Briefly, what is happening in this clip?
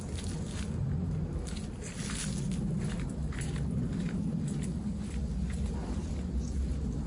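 Steady low rumble of wind on the microphone, with footsteps on dry dirt and a few short clicks over it.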